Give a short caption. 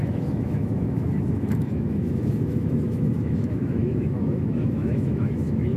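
Airliner cabin noise in cruise: a steady, loud low rumble of engines and rushing air, with a thin steady hum running through it.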